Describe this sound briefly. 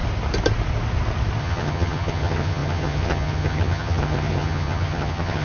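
Steady patter of rain.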